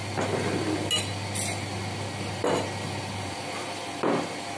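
Spoons clinking and scraping against ceramic plates during a meal: a handful of short, sharp clinks, the loudest about three and a half seconds in, over a faint low hum.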